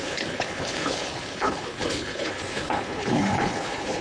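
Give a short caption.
Seafood stir fry with noodles frying in a pan: a steady sizzling hiss.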